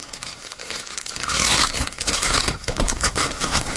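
Thin plastic parts bags from a 1/25-scale model car kit crinkling and tearing as they are sliced open and the parts pulled out, loudest through the middle.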